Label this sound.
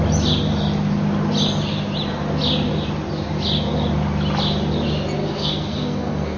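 bird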